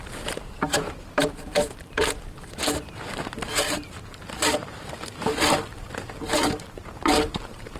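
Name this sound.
wood striking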